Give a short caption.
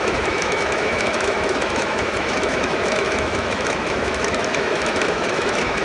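Model train of loaded coal hopper cars rolling past on its track: a steady, even rumble and clatter of small wheels on the rails.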